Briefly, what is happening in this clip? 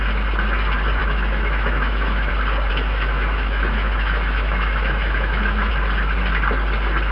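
Steady low hum and hiss from a night-vision security camera's microphone, with a few faint ticks.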